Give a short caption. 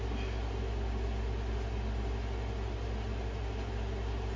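Steady low mechanical hum with no distinct events.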